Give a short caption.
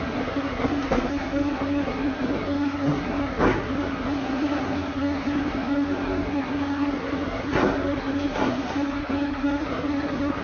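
Steady machine hum inside an empty truck cargo box, one even tone throughout.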